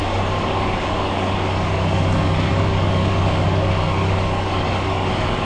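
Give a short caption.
Fendt 828 Vario tractor's six-cylinder diesel heard from inside the cab, working under load while pulling a compost spreader.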